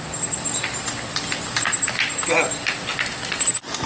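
Footsteps of an adult in sandals on a concrete driveway, a few irregular slaps, over a steady high buzzing of insects. The sound drops out briefly near the end.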